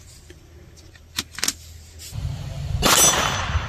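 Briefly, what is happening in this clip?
Light, sharp clicks of .22 LR cartridges being pressed into a translucent plastic magazine.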